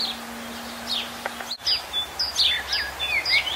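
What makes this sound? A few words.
birds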